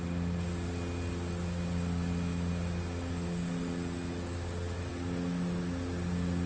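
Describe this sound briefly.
Cabin noise of a de Havilland DHC-6-300 Twin Otter on final approach: the twin Pratt & Whitney PT6A turboprops and their propellers make a steady low drone with a thin high turbine whine.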